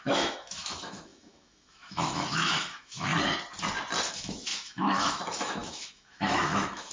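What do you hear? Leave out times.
Puppy barking and growling in about six separate bouts, worked up over a beef bone that it can't manage to pick up.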